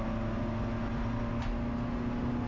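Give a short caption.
Ford Focus Mk2 race car's engine running hard on track, its pitch climbing and falling with revs and gear changes.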